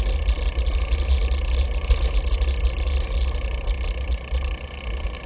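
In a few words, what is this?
wind noise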